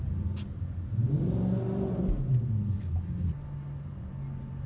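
A car passes on the street, its engine note rising and then falling, loudest about one and a half to two and a half seconds in. A steady low engine hum carries on afterward.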